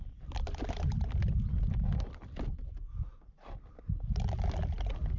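Handfuls of carp boilies being grabbed and thrown out over the lake, twice, with a lot of clattering and crackling and a low buffeting rumble.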